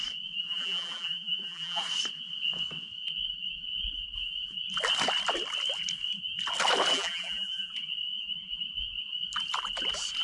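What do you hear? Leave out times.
Steady high-pitched frog chorus.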